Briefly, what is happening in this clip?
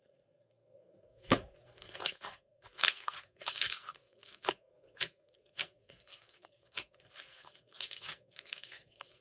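Hands kneading and folding glossy slime: rapid runs of sharp wet pops, clicks and crackles, with two brief lulls.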